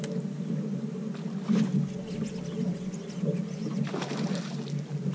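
Steady low motor hum, with a few faint clicks.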